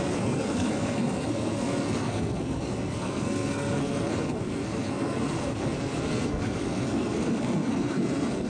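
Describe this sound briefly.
Diesel passenger train running, heard at an open carriage window: a steady rumble of wheels and engine mixed with wind.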